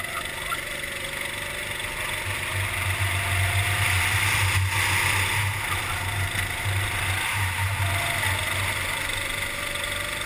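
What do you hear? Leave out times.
Racing kart engine running under the driver, heard from a camera on the kart, its note swelling and easing and gliding up and down in pitch as the kart accelerates down the straights and lifts for the corners.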